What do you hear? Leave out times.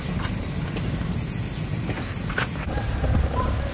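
Outdoor ambience.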